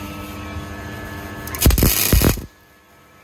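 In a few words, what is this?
MIG welder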